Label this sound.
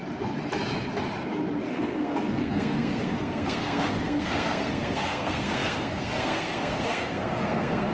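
freight train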